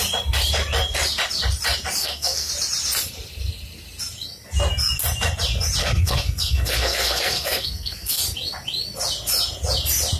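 Small birds chirping, with many short, high chirps repeated in quick runs and a brief lull about three and a half seconds in. A low rumble runs underneath.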